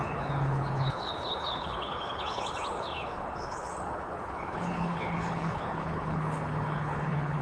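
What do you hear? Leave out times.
Small birds chirping and trilling outdoors over a steady background hiss.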